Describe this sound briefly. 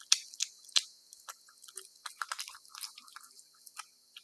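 A cat chewing wet food.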